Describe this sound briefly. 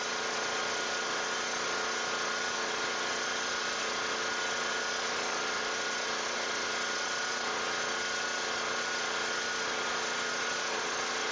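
2021 Iseki five-row rice transplanter running steadily as it drives through a flooded paddy, its engine and planting mechanism heard at close range with a steady whine over the noise.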